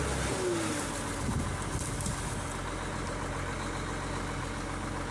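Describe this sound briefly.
Tracked snowcat's diesel engine running under load with a steady whine while it drags a tree.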